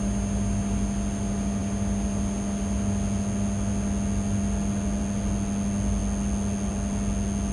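Steady low hum with a rumbling background noise underneath and faint high steady whines, unchanging throughout, with no speech.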